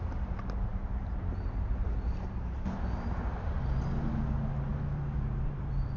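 Outdoor background: a low steady hum that fades in and out, with a few brief, high bird chirps.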